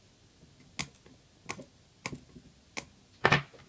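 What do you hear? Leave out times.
A series of sharp clicks and small metal knocks, about eight, spaced irregularly.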